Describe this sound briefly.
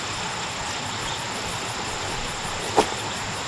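Insects chirring steadily in the background, with a faint, steady high-pitched drone.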